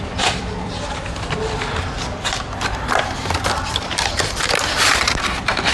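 A small cardboard box being opened by hand, its flaps pulled back and a plastic-packed item drawn out: scattered crinkles and rustles with a few sharp clicks.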